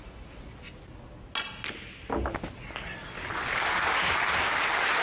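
Snooker balls clicking together twice in quick succession, then a few duller knocks as a red drops into a pocket. A few seconds in, audience applause swells up and holds.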